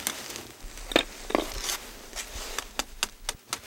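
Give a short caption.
A block of ice being shaved and chipped by hand to tune an ice instrument: a brief rasping scrape.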